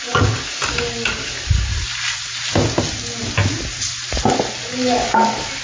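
Wooden spatula knocking and scraping as clam meat is pushed off a bowl into a frying pan, about six sharp knocks, with a faint sizzle from the shallots frying in oil.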